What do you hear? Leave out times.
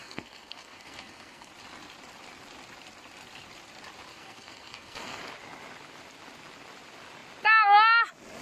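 Steady rain falling on foliage and wet ground, an even hiss.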